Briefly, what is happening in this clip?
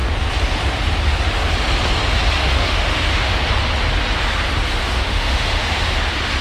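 Wind rumbling on the microphone over a steady hiss of outdoor street noise.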